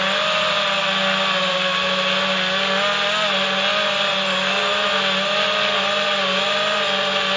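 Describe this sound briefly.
Electric motors and propellers of an FPV quadcopter drone whining steadily as it flies, picked up close by the drone's own camera.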